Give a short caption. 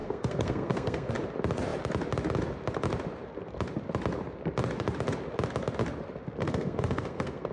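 Many fireworks going off at once from several places, a dense barrage of sharp bangs that runs without a pause.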